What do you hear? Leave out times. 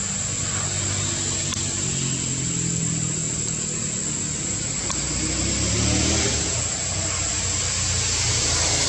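A motor vehicle passing.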